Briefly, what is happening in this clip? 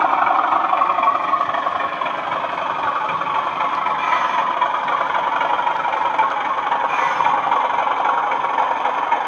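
Sound-fitted Bachmann OO-gauge Class 37 model locomotive: its DCC decoder plays a Class 37 diesel engine running, through a pair of 20x20 mm megabass speakers.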